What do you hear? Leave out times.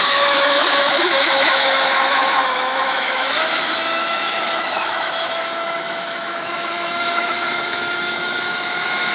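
Aquacraft SV-27 radio-controlled electric boat running flat out, its electric motor and propeller giving a steady high whine with a hiss of water spray.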